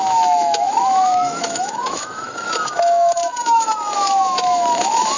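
Police car sirens on wail: each rises quickly in pitch and then falls slowly, about every two and a half seconds, with two sirens overlapping out of step. There is a short steady beep about two and a half seconds in.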